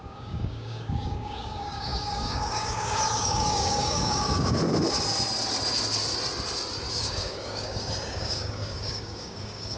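Schubeler 120 mm electric ducted fan on a Sebart Avanti XS RC jet, giving a high whine as the jet makes a fast pass. It is loudest about four and a half seconds in, drops in pitch as it goes by, then fades.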